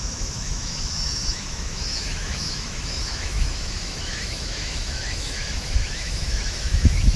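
Outdoor ambience: a steady high chirring of insects, with short falling bird chirps now and then. A low wind rumble on the microphone runs under it and gusts louder near the end.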